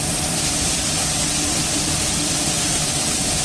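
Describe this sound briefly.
Beef burger patties sizzling on a ribbed grill plate, a steady hiss over a low hum, with a few sharp clicks of metal utensils on the grill.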